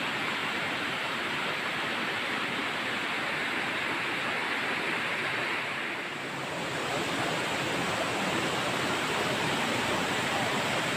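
Waterfall water rushing steadily over rocky ledges. The rush dips briefly about five and a half seconds in, then comes back a little louder and fuller.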